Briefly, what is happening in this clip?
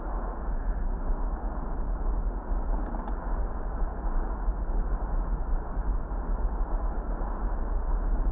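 Steady road noise of a car driving: a constant deep rumble of tyres and engine.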